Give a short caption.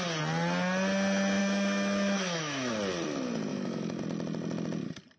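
Mitsubishi TB23 23cc two-stroke brush-cutter engine idling.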